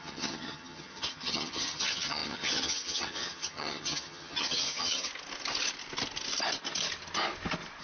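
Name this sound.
tile work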